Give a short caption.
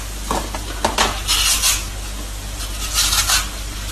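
Vegetable peeler scraping strips of skin off an apple.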